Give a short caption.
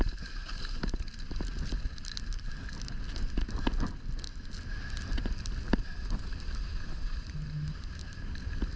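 Wind rushing over the microphone during a downhill ski run, with skis scraping and clattering over chopped, tracked-up snow.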